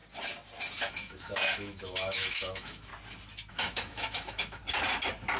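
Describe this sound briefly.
Irregular metallic clinks and clatter of fittings and tools being handled at a Quik-Shot CIPP inversion unit while the calibration tube is being set up.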